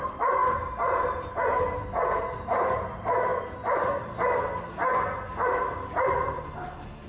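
A Doberman barking in a steady, repeated rhythm, about thirteen loud barks, roughly one every half second or so.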